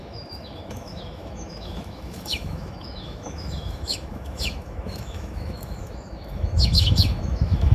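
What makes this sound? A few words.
songbird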